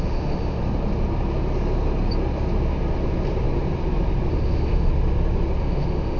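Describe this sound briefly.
Truck's diesel engine running steadily at low speed, heard from inside the cab.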